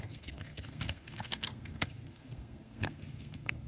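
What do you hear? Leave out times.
Dwarf hamster scrabbling among wooden sticks and cellophane: irregular small clicks, taps and rustling.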